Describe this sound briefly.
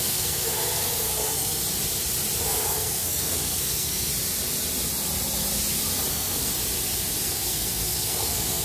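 High-pressure water jets from an undercarriage washer bar spraying against a car's underside and the wet pavement: a steady hiss. The pressure washer's petrol engine hums low and steady underneath.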